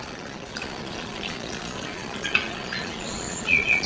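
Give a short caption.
Small tabletop cement waterfall fountain trickling and splashing steadily, under a low steady hum.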